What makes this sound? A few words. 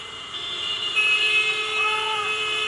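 vehicle horn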